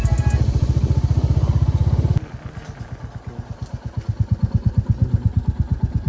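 Single-cylinder motorcycle engine thumping steadily under way. About two and a half seconds in the sound cuts to a quieter stretch where the even thuds, about ten a second, slowly grow louder.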